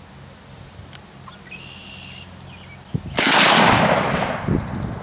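A single shot from a Mossberg 500 12-gauge pump shotgun firing a 1 oz slug, about three seconds in: a sharp, loud blast whose echo fades out over about two seconds.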